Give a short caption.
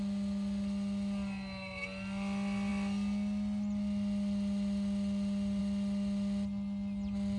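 Automatic key-cutting machine cutting a new key blade to the rekeyed lock's changed wafer code.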